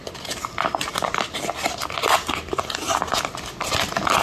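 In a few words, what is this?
candy wrapper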